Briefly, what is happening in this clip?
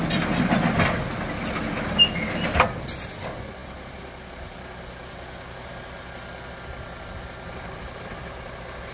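Heavy dump truck and trailer working while the trailer's gravel load is moved onto the truck: a loud engine rumble with irregular clanks and knocks.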